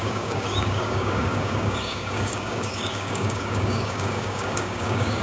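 Guinea pigs chewing fresh parsley: faint, quick crunching clicks, thickest from about two to four and a half seconds in.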